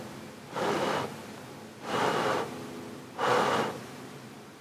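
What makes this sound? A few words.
blowing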